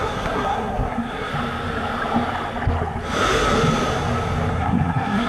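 A person's heavy breathing, swelling and fading about every two seconds, over a low rumble, with a single dull thump about two and a half seconds in.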